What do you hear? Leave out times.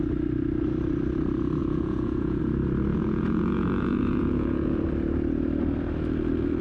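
Dual-sport motorcycle engine running while riding, heard from on the bike, its pitch rising and falling with the throttle.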